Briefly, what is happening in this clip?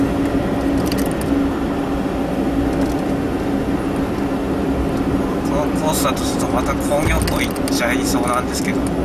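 Road noise inside a moving car's cabin: steady engine and tyre drone with a constant low hum.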